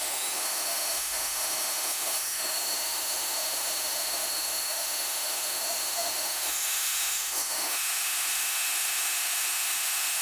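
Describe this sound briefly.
Power drill spinning a brass screw head coated in lapping compound against the SKS rifle's muzzle to lap the crown.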